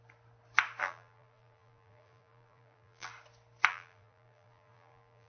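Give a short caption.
Chef's knife cutting raw cabbage on a wooden cutting board.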